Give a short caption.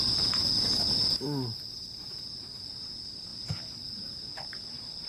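Crickets trilling in a steady, high, unbroken chorus.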